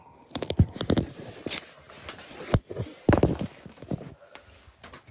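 Camera handling noise: a string of irregular knocks, bumps and rubbing as the camera is moved about over a wooden tabletop, with the heaviest thumps a little past three seconds in, then dying away.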